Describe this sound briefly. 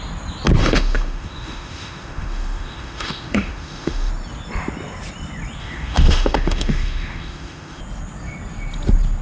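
Axe splitting maple rounds on a chopping block.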